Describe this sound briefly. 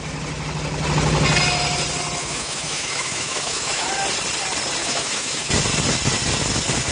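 Homemade band sawmill ripping a teak board lengthwise: the machine runs with a steady low hum under the hiss of the blade cutting through the wood. The sound drops briefly a few times.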